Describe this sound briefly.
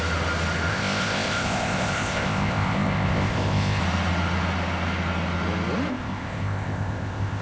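Diesel multiple-unit passenger train passing, its underfloor engines giving a steady low drone.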